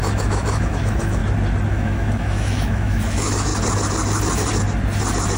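A terry towel being rubbed and patted over a hedgehog's quills to dry it after a bath: an irregular scratchy rustling, over a steady low hum.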